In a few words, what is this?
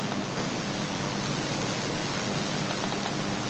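microphone noise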